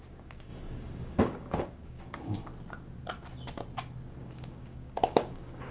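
Small containers and packaging being handled on a surface: scattered light clicks and knocks, the sharpest about a second in, over a low steady hum.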